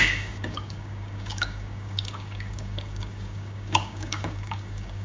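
Clear green slime being stretched, pulled apart and folded by hand on a wooden tabletop: a sharp wet snap about a quarter second in, then scattered small squelches and crackling pops as the slime is squeezed and pressed.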